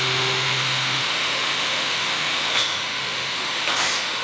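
Angle grinder with a thin cutting disc running at full speed, a steady hissing whine, with two short sharp knocks about three and four seconds in.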